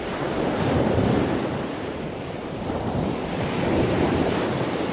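Ocean waves washing in, a steady rush that swells about a second in and again about four seconds in.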